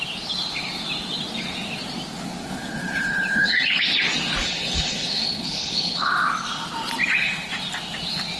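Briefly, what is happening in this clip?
Small birds singing faintly, with series of short repeated chirps and occasional trills, over a steady low hum.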